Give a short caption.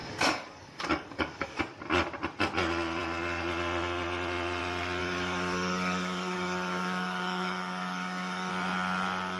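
Thermal mosquito fogging machine (pulse-jet fogger) starting.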